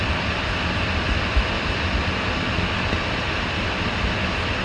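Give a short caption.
Steady hiss of room or computer-fan noise.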